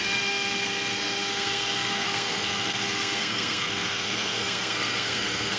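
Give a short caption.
OMNI 1325 CNC router spindle cutting through a green board sheet, with dust extraction drawing through the hose at the spindle: a steady, loud whirring rush with several steady whining tones held through it.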